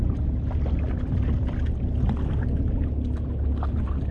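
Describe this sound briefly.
Choppy sea water lapping and slapping against a plastic fishing kayak's hull over a steady low rumble, with scattered small ticks and splashes.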